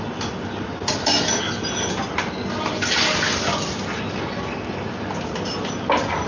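Kitchen sink tap running for about a second as food is rinsed, with clatters of dishes and utensils: a burst of clinks about a second in and sharp knocks near the end.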